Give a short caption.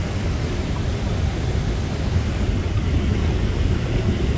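Steady rushing of a stream flowing over rocks, mixed with a low rumble of wind on the microphone.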